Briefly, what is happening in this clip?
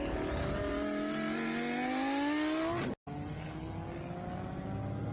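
Toy RC rock-crawler's electric motor and gearbox whining up close, the pitch sweeping up and down again and again as the car speeds up and slows.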